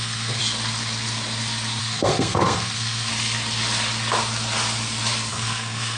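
Ground lamb, eggplant and tomato sauce sizzling in a wok as sliced bell peppers are tipped in and stirred with a spatula. A quick cluster of clatters comes about two seconds in, the loudest moment, with lighter scrapes and clicks of stirring after.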